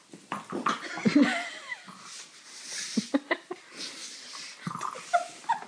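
A young dog at play with a ball, giving short vocal sounds that bend in pitch, loudest about one and a half seconds in, with smaller ones near the end. Scattered clicks and knocks come in between.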